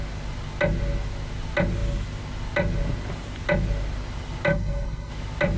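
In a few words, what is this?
ticking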